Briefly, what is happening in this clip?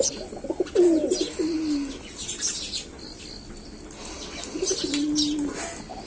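Pigeons cooing repeatedly, with short clinks of steel spoons against steel bowls.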